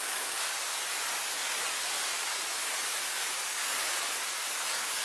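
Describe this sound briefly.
Waterfall pouring into a rock pool: a steady, even rushing hiss, strong in the highs with little low rumble.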